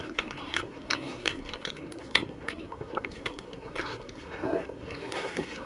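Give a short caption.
Close-miked eating of dahi vada.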